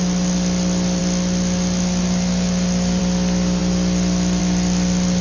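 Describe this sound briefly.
Steady electrical mains hum, a low buzz with a faint high whine above it, unchanging throughout.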